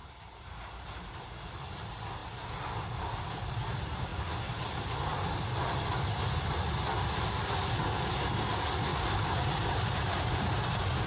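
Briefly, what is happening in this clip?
Steam train passing.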